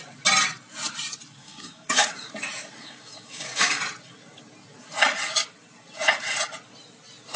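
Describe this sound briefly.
Kitchen knife slicing raw potatoes into thin strips on a wooden chopping board: irregular knocks of the blade through the potato onto the wood.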